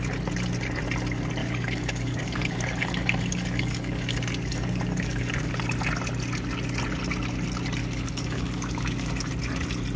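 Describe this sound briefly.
Water trickling steadily, as from a terrarium's water feature, over a constant low hum.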